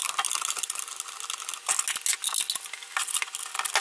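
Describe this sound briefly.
Small metal hardware being handled and fitted on a plastic bucket lid: scattered clicks, taps and rattles as machine screws, flat washers and lock nuts go through a bracket and are tightened with a screwdriver.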